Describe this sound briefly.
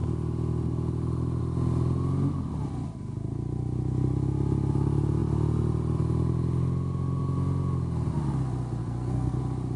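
BMW R nineT's air/oil-cooled boxer twin engine running at low speed. Its note rises and falls several times as the throttle opens and closes.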